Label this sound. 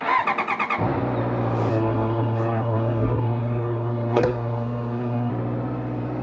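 motorcycle engine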